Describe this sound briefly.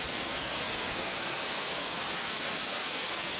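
Surf breaking along a sandy, rocky beach: a steady, even wash of noise.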